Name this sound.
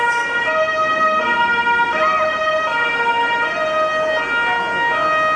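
siren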